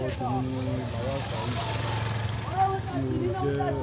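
A man talking over a steady vehicle engine running in the background, with a swell of road noise through the middle.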